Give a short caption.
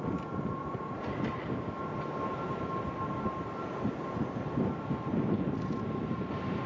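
A 1917 Lo-V subway train approaching on an elevated track.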